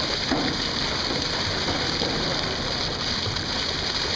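Water gushing steadily from a fish-stocking truck's chute and splashing into a lake as rainbow trout are released, over a low steady rumble.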